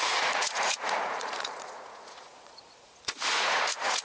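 Two blasts from a Mossberg Maverick 88 12-gauge pump-action shotgun, about three seconds apart, each followed by roughly a second of rolling echo.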